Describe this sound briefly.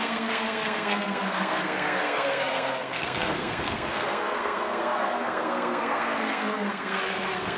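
Several pre-1961 front-engined Grand Prix cars racing past, their engines revving up and dropping back again and again as they change gear, one car's note running into the next.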